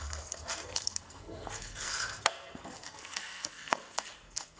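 Steel shovels dumping and scraping a wet mix of cement, soil and uncrushed rubbish into a wooden block mould, and a shovel blade jabbing the mix down to pack it into the corners. Irregular scrapes and knocks, the sharpest about two and a half seconds in.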